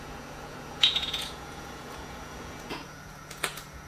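Handling of a plastic cooking-oil bottle: a sharp plastic crackle about a second in, then a few faint clicks.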